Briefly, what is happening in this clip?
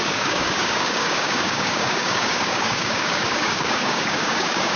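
Small, shallow stream running over a little cascade: a steady rush of flowing water, even throughout.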